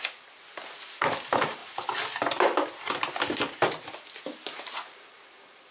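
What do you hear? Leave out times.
Rustling and a quick, irregular run of light knocks and clatters from things being handled while the washing machine is loaded.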